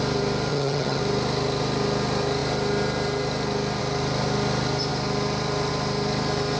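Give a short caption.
Prochem Legend SE truckmount carpet cleaning machine running steadily at working heat and pressure: its 22 hp engine driving the Sutorbilt vacuum blower and Cat high-pressure pump, a constant machine drone with a steady whine over an even pulsing throb.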